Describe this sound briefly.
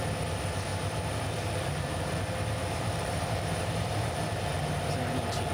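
Freight train rolling past close by: the steady low drone of a KCS SD70MAC diesel-electric locomotive running in the consist, over the continuous rumble of wheels on rail.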